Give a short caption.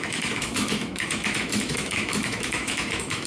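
Fast typing on a Magicforce Smart 82 mechanical keyboard with clicky Gateron Blue switches: a dense, rapid run of sharp key clicks, with a couple of brief pauses.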